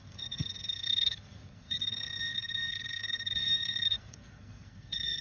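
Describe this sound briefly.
Metal detector pinpointer alerting on a coin buried in a dug soil plug.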